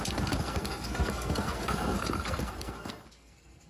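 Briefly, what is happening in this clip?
Grimme GT 170 potato harvester running, with potatoes clattering and knocking over its steel roller and sieve-web bars above the rattle of the machine.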